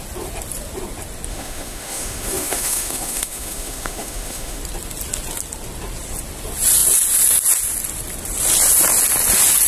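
Outdoor rustling: faint scattered clicks at first, then a loud dry rustle about six and a half seconds in that stops after a second and starts again near the end.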